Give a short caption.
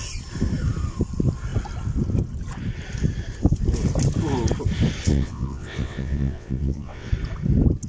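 Wind buffeting the phone's microphone in an uneven low rumble, with water lapping against the rocky shore.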